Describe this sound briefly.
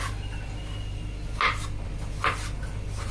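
A few sharp knocks and clinks of kitchen utensils and dishes being handled.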